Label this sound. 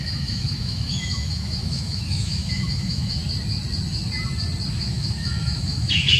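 birds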